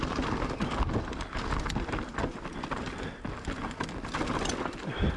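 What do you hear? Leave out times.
Downhill mountain bike run over rough ground: a steady, loud rumble of wind and rolling tyres with constant clattering knocks from the bike.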